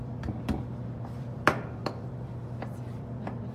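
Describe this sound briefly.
Knife cutting beef striploin trim on a wooden butcher block: irregular sharp knocks of the blade against the board.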